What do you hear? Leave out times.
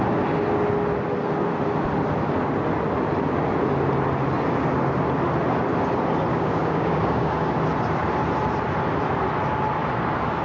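Jet engines of a Boeing 747-8 landing: a steady, loud jet roar with a faint tone that slowly falls in pitch as the airliner passes and touches down, going on through the landing roll.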